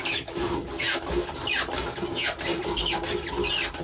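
Manual marine toilet's hand pump being worked in a steady rhythm, about one stroke every two-thirds of a second. Each stroke brings a short sound falling in pitch as raw sea water is drawn into the bowl.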